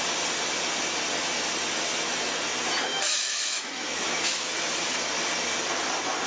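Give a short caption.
Mazak 510C vertical machining center running.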